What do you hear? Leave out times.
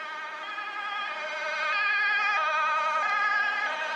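Dutch fire engine's two-tone siren, a Mercedes-Benz Atego responding on an emergency call.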